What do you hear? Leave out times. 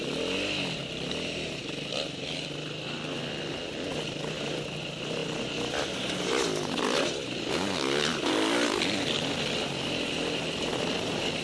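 Motocross bike engine revving up and down under hard throttle, heard close from a helmet camera: the pitch climbs and falls again and again through the gears, with a few short drops where the throttle is shut for the turns.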